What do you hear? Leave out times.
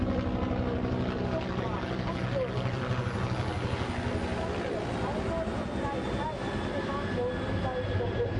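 Japan Coast Guard helicopter flying close past, a steady rotor and turbine noise with a faint high whine that rises and falls as it goes by. People talk over it.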